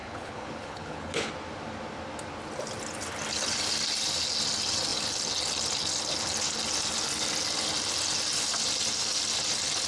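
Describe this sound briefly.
Falafel balls sizzling in hot oil in a small electric deep fryer.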